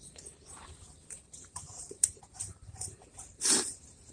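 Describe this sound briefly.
Soaked barnyard millet and its water being scraped by hand off a steel plate into a pot of hot milk: short wet scrapes and two longer swishes of grain sliding off.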